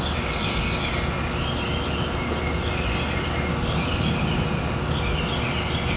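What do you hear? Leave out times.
Backyard ambience: a steady high, pulsing insect trill, with birds chirping over it and a low steady rumble underneath.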